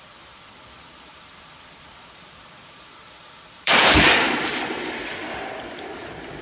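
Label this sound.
rifle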